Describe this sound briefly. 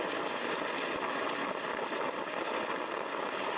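Off-road vehicle driving over a gravel forest track, heard from inside the cabin: engine and tyre-on-gravel noise, sped up into a steady, fast crackling rattle.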